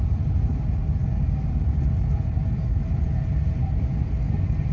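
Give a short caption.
High-speed train running, a steady low rumble heard from inside the passenger car.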